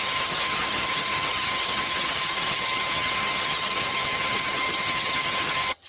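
CNC plasma cutter's arc cutting steel plate: a loud steady hiss with a thin high whine, stopping abruptly near the end.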